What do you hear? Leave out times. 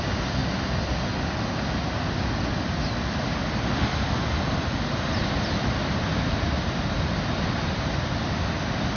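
Storm wind and heavy surf.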